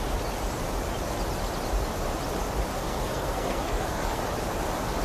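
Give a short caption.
Wind rushing over the microphone of a GoPro on a fast-flying FPV drone.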